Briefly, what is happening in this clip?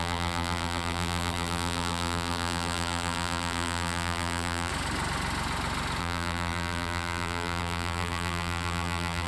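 Engine of a 1985 Chevy K10 pickup running steadily as the truck pulls away, slowly fading.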